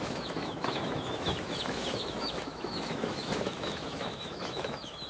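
A group of newly arrived Meat King broiler chicks peeping: short, high chirps, several a second, overlapping.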